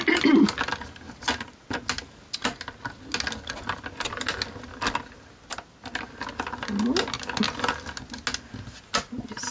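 Manual crank-handle die-cutting machine being turned by hand, the clear cutting plates with a border die and felt rolling through the rollers with an irregular run of sharp clicks.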